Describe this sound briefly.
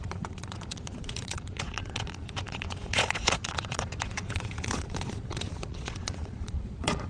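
Plastic mechanical pencils clicking and clattering as they are handled and set down on a wooden tabletop, over a steady low hum.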